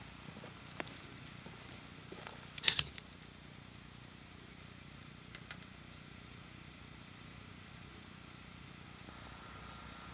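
A light picker fishing rod being set into a metal bank-stick rod rest: a few sharp clicks and knocks, the loudest a quick rattle of clicks about three seconds in, over a faint steady outdoor background.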